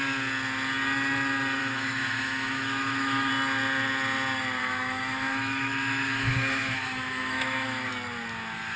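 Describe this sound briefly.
2008 Ski-Doo Summit 800 cc two-stroke snowmobile engine held at steady high revs while ploughing through deep powder.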